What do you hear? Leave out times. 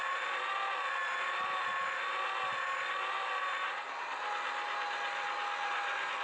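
Toy pottery wheel's electric motor running with a steady whine, while hands collar the clay on the spinning wheel head.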